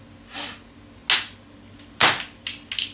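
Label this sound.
clicks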